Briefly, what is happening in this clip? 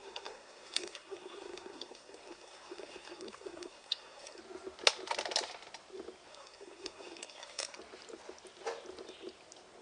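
Hands tearing and pulling apart fried rat meat over a steel basin.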